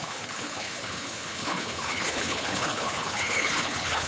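Steady rush of water pouring into a capybara bath pool, with a few short faint high squeaks over it.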